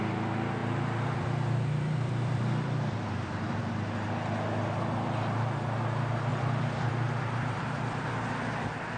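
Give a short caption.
Road traffic with vehicle engines running.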